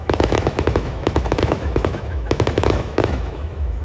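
Aerial fireworks shells bursting overhead in quick clusters of sharp bangs and crackles, one cluster after another, over a steady low rumble.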